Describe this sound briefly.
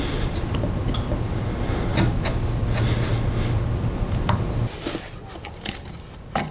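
A hand chisel paring cross-grain shavings from a dovetail socket in a hardwood block: short scraping slices and small clicks at an irregular pace.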